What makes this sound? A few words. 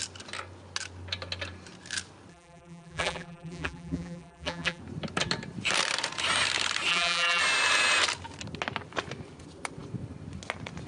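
impact wrench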